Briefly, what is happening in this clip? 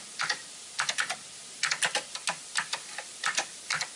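Keystrokes on an Apple IIc's built-in keyboard as a line of BASIC is typed.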